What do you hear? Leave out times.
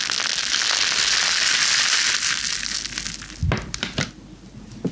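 Foam-soaked sponges squeezed and rubbed against the ears of a binaural microphone, in about five long swells of soapy foam noise.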